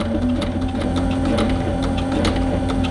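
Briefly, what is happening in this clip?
Cobra Class 3 leather sewing machine stitching through vegetable-tanned leather: the needle punches with a run of clicks over a steady motor hum, in short stints with pauses.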